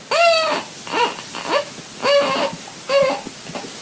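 Young infant fussing while held up to be burped: about five short, high-pitched cries, the first the loudest and falling in pitch, the rest fainter.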